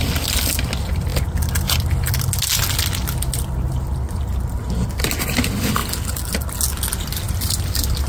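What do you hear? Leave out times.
Raccoons eating: scattered crunches, rustles and short clicks over a steady low hum.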